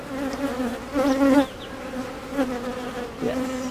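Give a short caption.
Honey bees buzzing around an open hive: a steady hum of many wings, swelling a few times as single bees fly close past with a wavering pitch.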